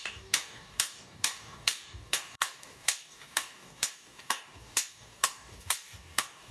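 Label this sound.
sledgehammer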